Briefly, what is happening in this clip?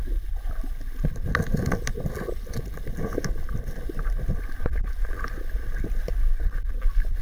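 Muffled underwater sound from a submerged camera: a steady low rumble of water moving against it, with scattered clicks and bubbling and a faint steady hum throughout.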